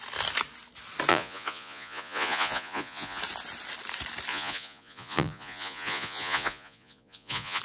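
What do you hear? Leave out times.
Yellow bubble-lined paper mailer crinkling and rustling as it is handled and emptied, with some tearing and a few sharp snaps.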